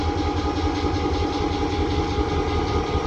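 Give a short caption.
EMD G26C diesel-electric locomotive running, its engine rumble carrying a steady whine.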